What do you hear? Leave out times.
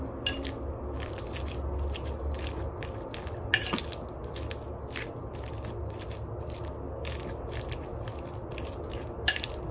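Kitchen food preparation: irregular small crackles and clicks over a steady low hum.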